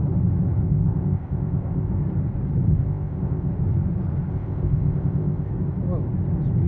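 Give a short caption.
Steady low rumble of a car's tyres and engine heard from inside the cabin while driving at freeway speed on a wet road.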